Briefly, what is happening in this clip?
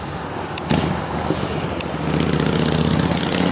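Diesel switcher locomotive's engine running as it pushes a wedge snowplow car along the track at walking pace.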